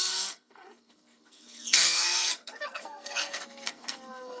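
Cordless drill driving 3½-inch screws into wooden studs to fasten two studs together, in two short bursts about two seconds apart, each a brief motor whine.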